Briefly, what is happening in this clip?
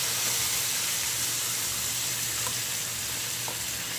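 Chicken pieces searing in hot oil in a frying pan, a steady sizzle.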